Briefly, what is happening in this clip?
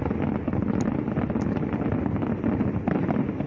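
Aerial fireworks display.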